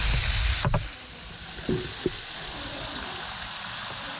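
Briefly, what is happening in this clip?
Food frying in hot oil in a pan over a high flame, a steady sizzle.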